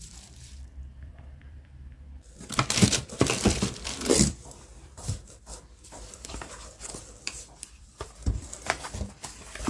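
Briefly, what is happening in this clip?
Bubble wrap and plastic packaging crinkling and tearing as items are unwrapped from a cardboard box.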